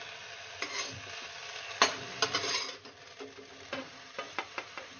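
Steel spatula scraping and knocking against a steel kadhai and a steel plate as fried flowers are pushed out onto the plate, over a steady sizzle of hot oil. The loudest scrapes come about two seconds in and just after.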